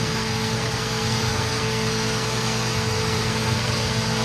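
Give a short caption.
Steady electrical mains hum made of a few unchanging low tones, over the faint room noise of a large hall.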